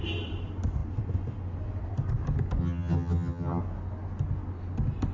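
Computer keyboard being typed on: a run of quick key clicks, thickest in the middle, over a steady low hum.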